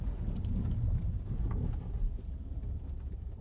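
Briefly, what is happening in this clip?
VW Tiguan driving over a rough, rutted dirt track, heard from inside the cabin: a steady low rumble of tyres, suspension and engine, with occasional knocks as the car rides over the bumps.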